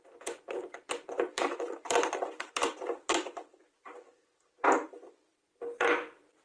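A screw being driven by hand with a small screwdriver into a small hardwood block: a quick run of short creaks and clicks, then two louder scrapes near the end as the block is handled.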